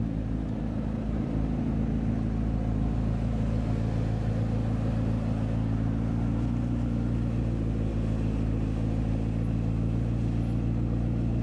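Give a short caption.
McLaren P1's twin-turbo V8 idling with a steady low rumble.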